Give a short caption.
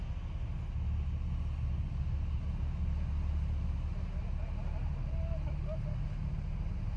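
Steady low rumble of a boat under way, with water and wind noise.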